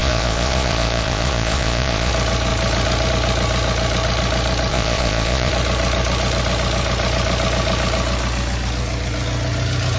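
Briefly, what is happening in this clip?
Sailboat's inboard diesel engine idling steadily, heard up close in the engine compartment, running just after start with its broken-off exhaust hose pushed back on and held with tie wraps, leaking only a little.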